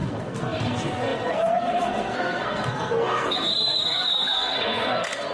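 Players and spectators talking in a large gymnasium, with a referee's whistle blown in one long steady blast about three and a half seconds in that cuts off sharply.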